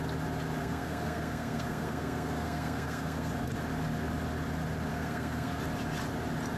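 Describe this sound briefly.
Steady mechanical hum of kitchen equipment with several held tones.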